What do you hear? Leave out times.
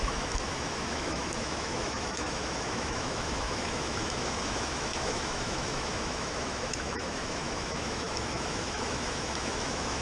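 Small rocky stream babbling steadily over stones.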